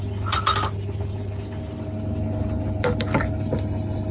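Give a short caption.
Homebrewing gear being handled.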